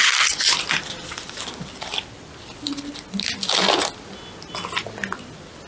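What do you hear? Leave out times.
Plastic wrapper of a sanitary pad being torn open and crinkled as the pad is unwrapped and handled, in irregular rustling bursts with a few sharp clicks.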